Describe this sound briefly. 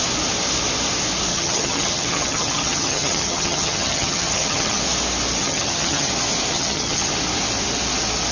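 Jonsen SGP1000 wide-belt sanding and deburring machine running steadily.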